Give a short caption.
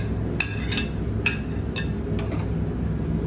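Steel spatula stirring crumbled paneer into masala in a stainless steel kadai.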